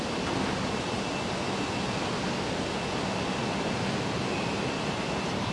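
Steady factory-floor noise on a car assembly line: an even hiss with a faint high-pitched whine running through it.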